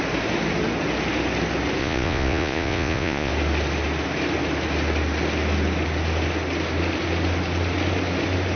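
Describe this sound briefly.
Heavy rain falling steadily.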